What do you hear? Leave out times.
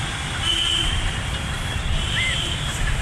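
Outdoor town ambience.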